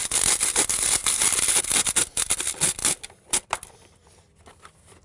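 Plastic dryer vent hood's pipe scraping against rough mortar as it is pushed into the hole in a brick wall, snagging on mortar inside: a dense run of rapid scratchy clicks that stops a little after halfway through, then two faint clicks.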